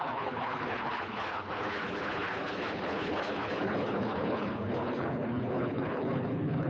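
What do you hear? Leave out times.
A Panavia Tornado's twin RB199 turbofans flying past overhead: loud jet noise with a phasing whoosh that sweeps down in pitch as the jet passes and heads away.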